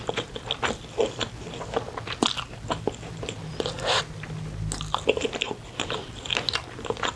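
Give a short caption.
Close-miked eating.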